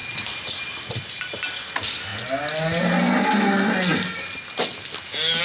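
A cow mooing twice: a long, low moo starting about two and a half seconds in and lasting nearly two seconds, then a second long moo that begins near the end.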